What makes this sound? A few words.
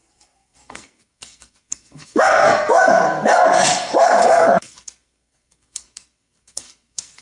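dog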